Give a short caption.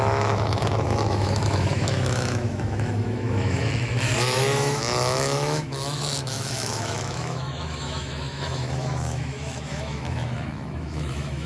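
V6 stock race cars passing on an oval track, their engines running hard in a steady drone.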